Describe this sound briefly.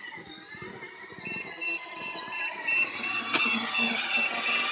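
Electric whine of an RC toy snowmobile's brushed drill motor and speed controller as it drives over snow.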